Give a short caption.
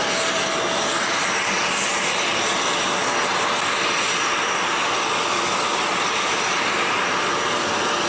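French Navy Dauphin helicopter turning its rotor on the ground, its turbine engines giving a steady high whine over a rushing noise.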